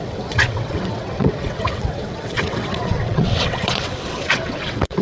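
Sounds of a boat on the river: irregular sharp knocks and splashes over a steady background of water and air, with faint distant voices.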